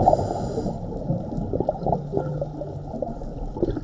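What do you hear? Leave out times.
Scuba diving heard underwater: air bubbling up from regulator exhalations in low rumbling swells.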